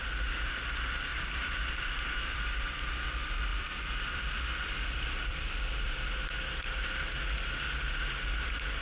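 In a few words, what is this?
motorcycle engine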